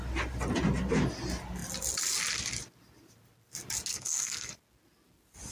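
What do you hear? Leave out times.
Dried Artemisia annua flower heads and leaves being stripped from their stems by hand: a dry rustling and crackling, with the loose bits falling onto cardboard. It comes in bursts.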